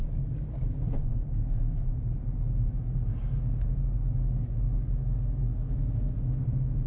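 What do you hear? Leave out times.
A car driving along a street: a steady low rumble of engine and tyre noise.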